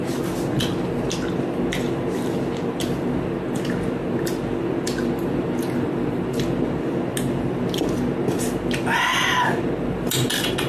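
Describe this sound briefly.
Scattered sharp crunches and clicks from eating raw green apple slices dipped in shrimp paste, over a steady low hum.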